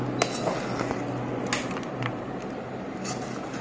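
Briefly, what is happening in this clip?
Sticky, syrup-coated panjeeri mixture being scraped with a spatula out of a nonstick pan into a steel plate.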